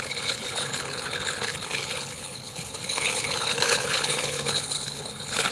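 Child's small bicycle with training wheels rolling over rough, cracked asphalt, making irregular clicks and rattles.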